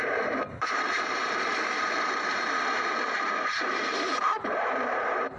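A loud, even hiss of noise with no words in it. It breaks off briefly about half a second in, runs on for about five seconds more, and then cuts off suddenly.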